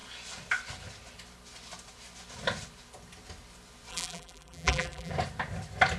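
Scattered knocks and clicks of kitchen items being handled at a counter, busiest with a run of knocks and low rumbling handling noise about four and a half seconds in.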